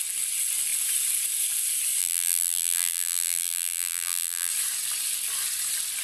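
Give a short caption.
Whole cumin seeds, coriander seeds and cinnamon sizzling steadily in hot oil in a frying pan as the spices are roasted. A wooden spatula stirs them through the oil.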